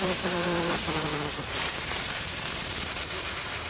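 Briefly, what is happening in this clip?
Ground fountain firework (a Keller 'Zauberbox') spraying sparks with a loud hiss that comes in several phases.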